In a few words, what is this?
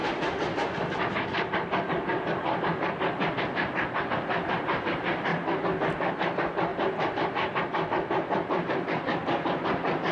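steam locomotive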